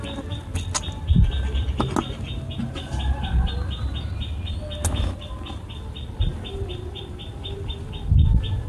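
Small clicks and dull bumps from a tiny seasoning bottle and its cap being handled and twisted, the loudest bump near the end. Behind them runs a steady background of fast, even chirping, about five a second.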